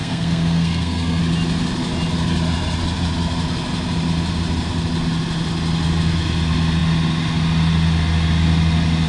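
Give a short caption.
Kubota rice combine harvester running steadily as it cuts and threshes standing rice.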